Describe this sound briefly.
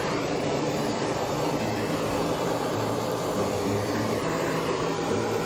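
Handheld butane kitchen blowtorch burning with a steady hiss, played over a honey-glazed roast chicken to dry and lightly crisp the glaze.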